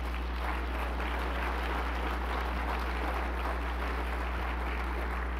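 Audience applauding: many hands clapping in a steady patter that eases off slightly near the end, over a constant low electrical hum.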